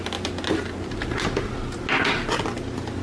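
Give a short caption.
Light clicks, taps and plastic rustles of a boxed Christmas ornament being handled: a flat disc ornament slid out of its amber plastic sleeve.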